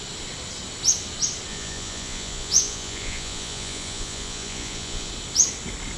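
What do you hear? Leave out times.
Natural outdoor ambience: a steady high-pitched insect drone.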